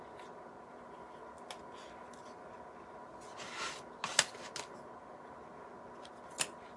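Wooden craft stick scraping thick paste and tapping against a plastic container: a soft scrape about three and a half seconds in, then a few sharp clicks, over a faint steady hum.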